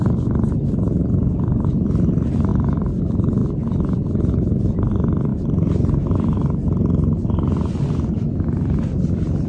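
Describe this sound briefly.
Tabby cat purring steadily as it is stroked and scratched under the chin, a contented purr.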